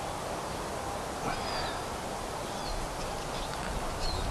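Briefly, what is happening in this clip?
Woodland ambience with a few short bird chirps and a couple of light knocks.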